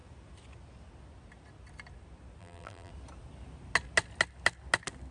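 A quick run of about eight sharp taps or knocks, roughly four a second, starting about four seconds in: a tool striking a part of the old fan to work it loose.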